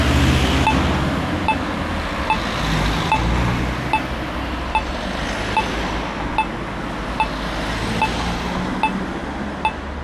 Aalst, België - Red light
A red light regulates the traffic for blind people.
Aalst, Belgium, 23 February 2019, 09:45